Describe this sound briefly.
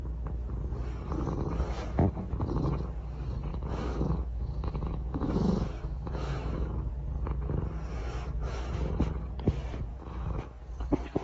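Domestic cat purring steadily, a low continuous rumble, with a few soft clicks in between.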